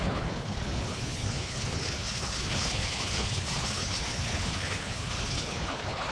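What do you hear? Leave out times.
Waterfall's steady rush of falling water close by, with wind buffeting the microphone.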